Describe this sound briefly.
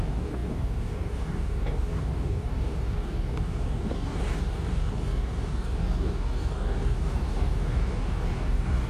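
Steady engine and road rumble heard inside a moving truck's cab while it drives at speed.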